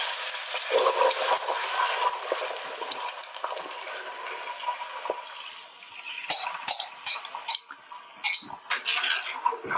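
Beef broth poured into a hot skillet of sautéed onions, sizzling and hissing as it deglazes the pan, dying down over about six seconds. Then metal tongs scrape and clink against the pan bottom several times.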